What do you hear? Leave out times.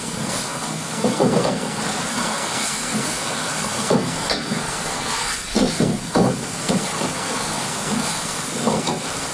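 Shark-fin braise boiling hard in a wok on a commercial wok range: a steady hiss of steam.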